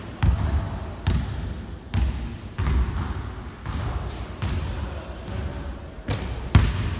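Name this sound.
basketball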